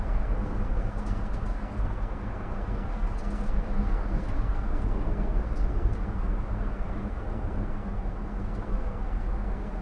quarry, metal shed, Marušići, Croatia - void voices - stony chambers of exploitation - metal shed
wind bora, plastic bottles